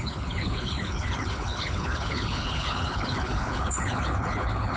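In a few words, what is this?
bird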